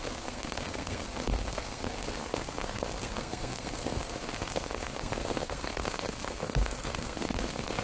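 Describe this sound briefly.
Heavy rain falling on a dome tent's flysheet and the surrounding grass and leaves: a steady rain hiss with many sharp close drop ticks.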